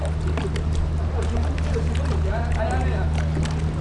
北寮村, Huxi Township - Waves and Tide
At the beach, sound of the Waves
Zoom H2n MS+XY
Penghu County, Huxi Township